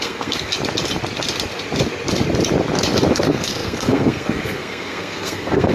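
A puppy licking the steel ball-valve spout of a pet water bottle: a run of irregular quick clicks and rattles as its tongue pushes the ball. There is a single louder knock near the end.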